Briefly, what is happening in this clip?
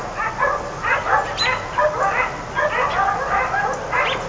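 Four dogs left outside barking nonstop, with rapid, overlapping barks throughout.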